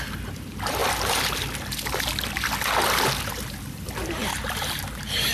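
Pool water splashing and sloshing as a child swims through it, swelling about half a second in and again around two and a half seconds in.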